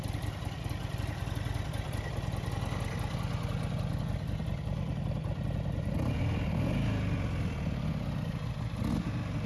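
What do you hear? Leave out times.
Buell XB12S Lightning's air-cooled 1203 cc V-twin running at idle.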